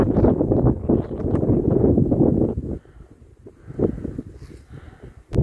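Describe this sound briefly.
Wind buffeting the microphone in uneven gusts.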